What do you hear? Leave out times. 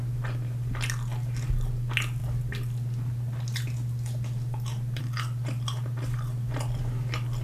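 Close-miked chewing of sauced boneless fried chicken: a steady run of small crunches and wet mouth clicks over a constant low hum.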